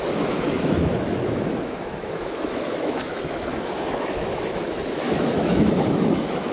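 Sea surf washing and breaking against rocks, a steady rushing, with wind buffeting the microphone.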